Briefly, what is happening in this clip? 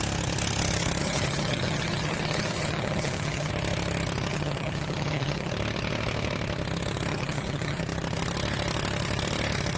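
Small engine running steadily under a modified GEET fuel-processor rig.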